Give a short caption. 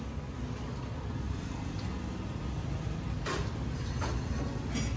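Steady low rumble of street traffic, with a few sharp clicks and knocks from the vendor working at the food stall's counter.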